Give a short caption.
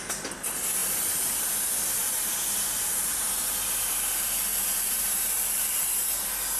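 Plasma cutter cutting through a 160 mm, 3 mm-walled steel tube as it comes off the roll forming line.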